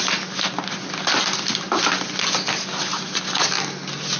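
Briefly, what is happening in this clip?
Clear plastic shrink-wrap crinkling and tearing in irregular crackles as it is pulled off a sealed trading-card box.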